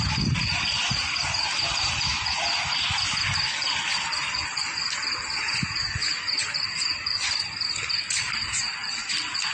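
Crickets chirping in a steady, fast trill that grows weaker after about four seconds. Low bumps near the start and a scattered few short clicks later on.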